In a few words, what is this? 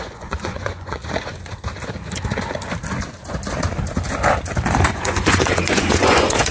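horse hooves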